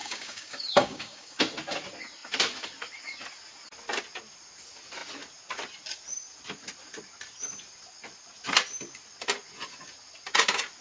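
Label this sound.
knocking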